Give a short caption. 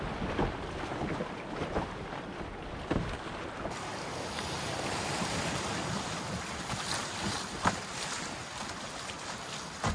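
White water of the Symonds Yat Rapids on the River Wye rushing around an open canoe as it runs the rapid, a steady loud roar with occasional short knocks and splashes.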